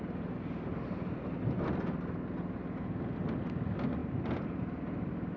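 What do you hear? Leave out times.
Motor vehicle riding along at steady speed, heard from on board: a constant engine hum under wind and road noise, with a few brief knocks.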